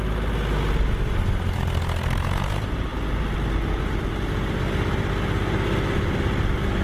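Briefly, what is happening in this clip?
Bukh 403 tractor's diesel engine working hard, pulling a three-furrow plough through hard soil.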